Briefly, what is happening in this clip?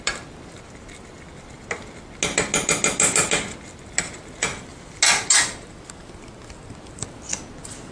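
Metal spoon clinking against a saucepan of chili.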